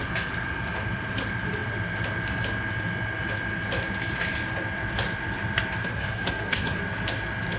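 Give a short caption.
Tulumba dough extruding machine running, a steady motor hum with a high whine, through frequent irregular crackles and clicks as cut dough pieces drop into the pan of oil.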